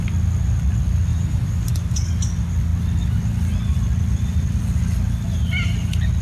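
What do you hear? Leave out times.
Outdoor ambience: a steady low rumble under a thin, steady high-pitched whine.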